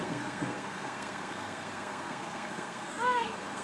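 A short knock right at the start, then about three seconds in a single short meow from a domestic cat, rising and falling in pitch.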